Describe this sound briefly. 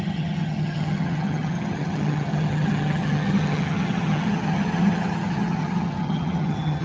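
Diesel locomotive engines running steadily close by, a strong, even drone from the units passing the trackside.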